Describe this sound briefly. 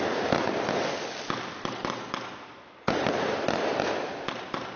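135-shot compound consumer (1.4G) fireworks cake firing.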